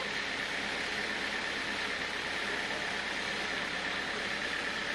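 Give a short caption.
Band sawmill running, its blade cutting lengthwise through an acacia hardwood beam: a continuous machine noise with a steady whine.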